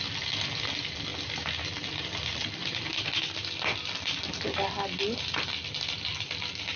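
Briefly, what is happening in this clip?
Pot of hot water bubbling and hissing with dry fish crackers soaking in it to soften.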